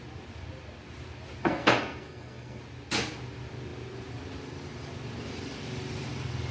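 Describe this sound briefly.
Small edge-banding machine running with a steady low hum.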